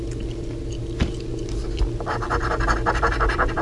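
A coin scratching the coating off a scratch-off lottery ticket on a tabletop, in rapid short scraping strokes that start about two seconds in.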